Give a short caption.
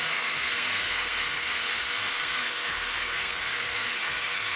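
Angle grinder cutting through the steel shackle of a Master Lock combination padlock: a steady motor whine over a harsh grinding hiss.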